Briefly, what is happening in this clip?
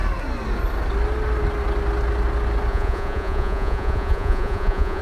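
Crane engine running under load while hoisting a heavy crate, with a deep rumble.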